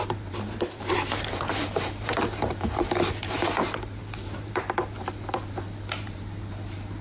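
Irregular rustling and short clicks close to the microphone, busiest in the first six seconds and thinning out near the end, over a steady low hum.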